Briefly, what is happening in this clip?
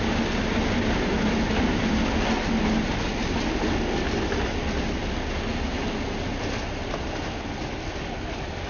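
GBRf Class 73 electro-diesel locomotive 73204 running with yellow de-icing GLV vans past the listener.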